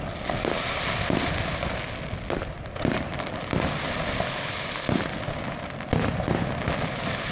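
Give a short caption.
Fireworks display.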